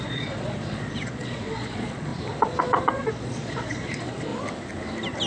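Chicken clucking: a quick run of four or five short clucks about halfway through, with a few faint high chirps near the end.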